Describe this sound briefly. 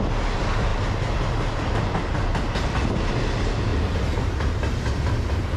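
Cars of a Norfolk Southern intermodal freight train, carrying trailers on flatcars and double-stacked containers, rolling past close by: steel wheels running on the rails make a steady noise that does not change.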